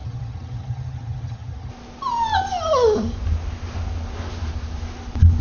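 Yorkshire terrier giving one whimpering whine that falls steadily in pitch, about halfway through. A thump near the end is the loudest sound.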